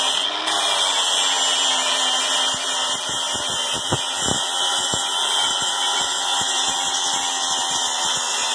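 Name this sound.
angle grinder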